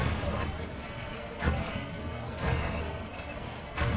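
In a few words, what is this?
robot arm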